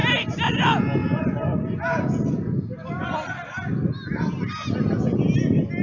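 Distant shouted calls from the lacrosse field come and go over a steady low rumble of breath and wind noise on the commentators' open microphone.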